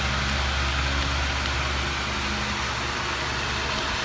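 Electric fan running at high speed: a steady whooshing noise with a low hum beneath it and a few faint clicks.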